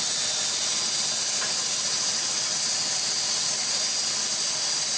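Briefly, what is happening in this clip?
AMIX PT-100 horizontal band sawmill running idle with no log in the cut: a steady mechanical whir with a strong hiss.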